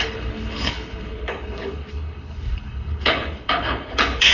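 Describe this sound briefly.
Hand ratchet wrench clicking in rapid strokes with metal clinks, as mount bolts are worked loose.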